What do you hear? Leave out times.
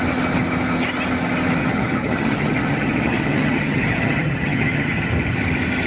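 Tractor engine running steadily under load, driving the belt-driven capstan winch that hauls in the seine net rope, with a constant low hum.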